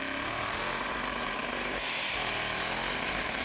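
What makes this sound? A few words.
off-road vehicle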